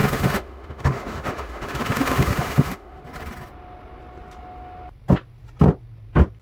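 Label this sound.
hand saw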